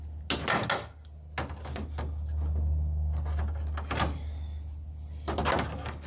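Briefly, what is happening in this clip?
A few sharp plastic snaps and clicks as Christmas-tree push clips are cut and worked loose from the truck's front panel, over a low steady rumble.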